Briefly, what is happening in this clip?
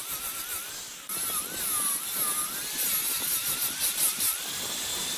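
Wood lathe running with a turning tool cutting into the spinning wood: a high hiss of shavings over a whine that wavers in pitch as the load changes. The sound shifts abruptly a few times.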